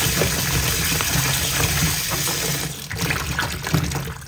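Tap water running into a plastic basin of fresh mushrooms while a hand swirls and rubs them, splashing. The running water stops about three seconds in, leaving softer splashing from the hand.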